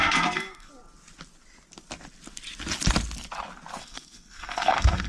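A large rock being shifted and set down on gravelly ground: scraping and crunching of stone on grit, with two heavy thuds, about three seconds in and about five seconds in, the second the loudest. A brief voice-like call is heard right at the start.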